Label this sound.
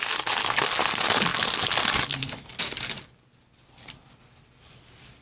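card pack wrapper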